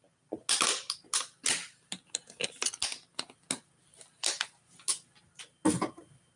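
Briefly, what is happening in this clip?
Irregular sharp clicks and taps close to the microphone, a few of them loud.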